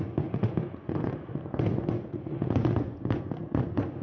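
Big fireworks display: a continuous barrage of aerial shells bursting, many overlapping bangs a second over a steady rumble.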